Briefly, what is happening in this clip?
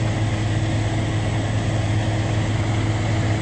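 Large horse transporter running while parked, a steady low engine hum with a constant tone over it.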